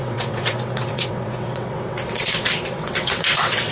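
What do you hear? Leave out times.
Plastic trading-card pack wrapper crinkling and crackling in irregular bursts as it is torn open by hand.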